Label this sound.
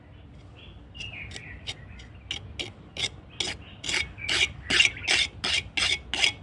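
scraping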